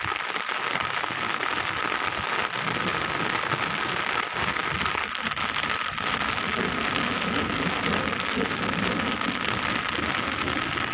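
A steady outdoor hiss, even throughout, with a faint steady high tone and a little more low rumble in the second half.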